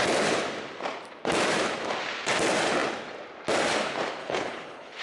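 Lesli Thunder Kong Brutus 36-shot fireworks battery firing shells that burst overhead with loud bangs about a second apart, five or six in a row, each trailing off briefly.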